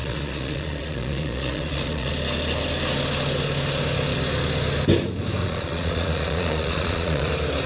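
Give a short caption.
Diesel engine of a Tata tipper truck running steadily while its raised dump body tips out a load of fly ash, with a single sharp knock late on.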